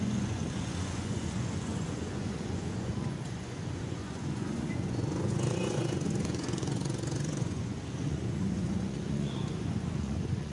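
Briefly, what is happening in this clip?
Busy city street ambience: steady traffic noise with indistinct voices of people around.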